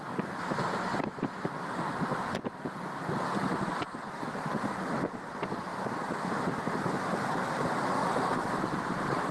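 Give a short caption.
Steady road and traffic noise of a car driving along the Highway 99 viaduct, heard from inside the car, with small crackles throughout.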